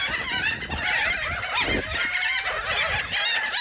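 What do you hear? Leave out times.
A flock of laughing gulls calling non-stop as they mob food, many short squawking and laughing calls overlapping one another.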